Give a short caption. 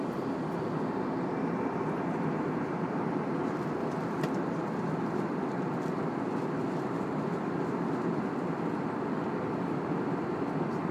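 Airbus A320 cabin noise in cruise: the jet engines and the airflow over the fuselage make a steady, even rushing drone that holds the same level throughout, with a few faint ticks.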